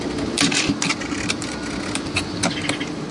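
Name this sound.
handling noise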